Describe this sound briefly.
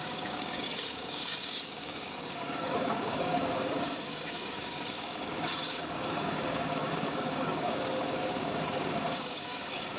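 Homemade bench circular saw ripping trembesi (rain tree) timber into boards.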